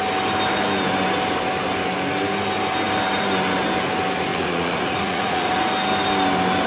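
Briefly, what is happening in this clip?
Shark DuoClean upright vacuum cleaner running steadily on carpet, its motor holding one steady pitch.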